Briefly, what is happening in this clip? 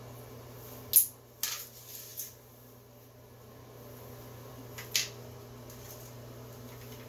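Scattered sharp clicks and knocks of wooden alphabet puzzle pieces being set into the board and against the tile floor, one or two at a time with long gaps, over a steady low hum.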